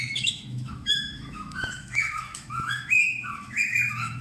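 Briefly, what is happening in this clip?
Lovebirds chirping and squawking in a cage: a long run of short, shrill calls, some in quick bursts of several.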